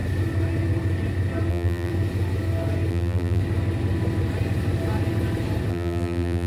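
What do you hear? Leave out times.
GEK diesel-electric locomotive engine running at a steady low idle: a constant deep hum with a few steady higher tones over it.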